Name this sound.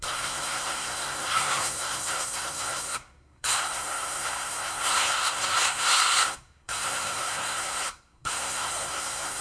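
airbrush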